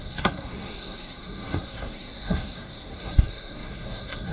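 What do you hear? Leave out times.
Insects shrilling steadily in a high, even drone from the lakeside trees.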